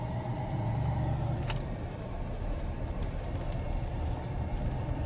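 A truck driving, heard from inside the cab: a steady low engine and road rumble, with one short click about one and a half seconds in.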